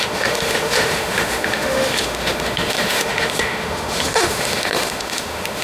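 Sterile surgical gloves being pulled on and worked over the fingers: soft rubbery rustling with scattered sharp snaps, the loudest about four and a half to five seconds in and again just after six seconds.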